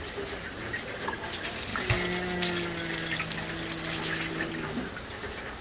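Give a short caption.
Hot oil in an electric deep fryer sizzling and crackling around a basket of chicken wings that are done frying, a steady hiss dotted with small pops.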